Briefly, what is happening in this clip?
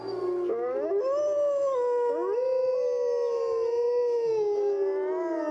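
Wolves howling in chorus: several long howls overlap, each sliding slowly up and down in pitch.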